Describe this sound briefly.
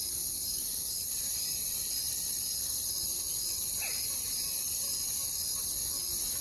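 Dense insect chorus.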